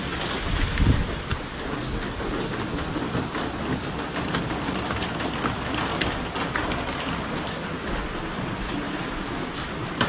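Steady rain falling, with many scattered single drop clicks throughout and a brief low rumble about half a second in.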